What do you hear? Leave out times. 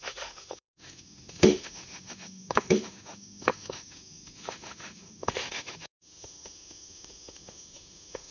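Night insects chirring steadily in a high band.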